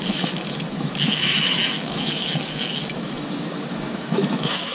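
Small spinning reel (Marine Sports Tiga 600) whirring in three bursts, the middle one about two seconds long, while a hooked tilapia is fought on an ultralight rod.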